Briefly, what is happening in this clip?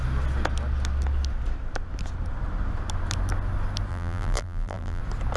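London double-decker bus engine running with a steady low drone as the bus drives along. Irregular sharp clicks and rattles from the bus body sound throughout.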